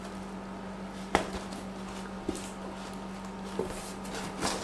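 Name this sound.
room tone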